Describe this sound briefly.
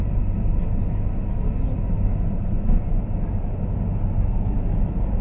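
Cabin noise of an MTR South Island Line S-Train running between stations: a steady low rumble from the train's running gear.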